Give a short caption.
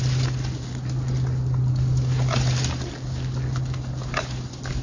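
Hand loppers snipping through dry brush stems.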